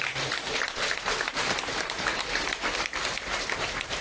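Audience applauding, with many separate hand claps.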